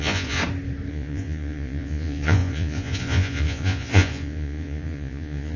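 Sharp kitchen knife sawing through a soft rolled dough log, with light taps as the blade meets the wooden cutting board about two and a half and four seconds in.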